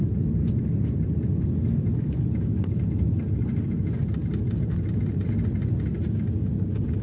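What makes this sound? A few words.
airplane cabin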